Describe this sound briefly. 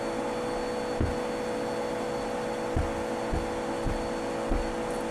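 Vacuum cleaner motor running with a steady hum.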